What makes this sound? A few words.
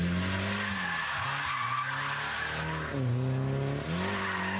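car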